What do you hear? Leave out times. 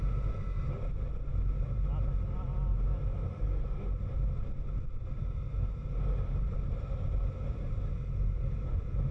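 Wind buffeting the microphone of a camera on a moving motorcycle, a loud, constant low rumble, with the motorcycle's engine running underneath and a steady high whine.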